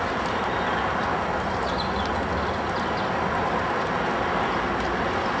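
Steady outdoor background hiss with no clear source, with a few faint high chirps about one and a half seconds in and light scattered ticks.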